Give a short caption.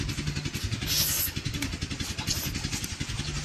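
Instant noodles being slurped and chewed.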